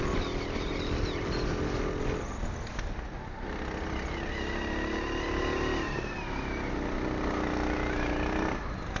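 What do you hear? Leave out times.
Four-stroke go-kart engines revving hard, heard from aboard a kart with other karts close by; the engine note climbs along the straights and falls away each time the throttle is lifted for a corner, several times over.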